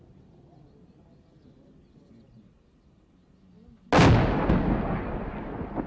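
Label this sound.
artillery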